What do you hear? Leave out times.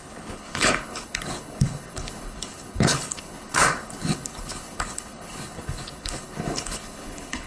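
Chef's knife scoring boneless chicken thigh on a plastic cutting board: a handful of sharp, irregularly spaced knocks as the blade hits the board.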